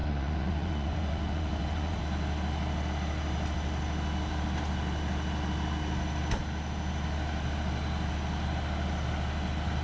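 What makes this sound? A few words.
engine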